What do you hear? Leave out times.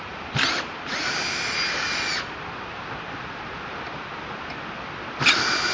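Power drill backing out two screws.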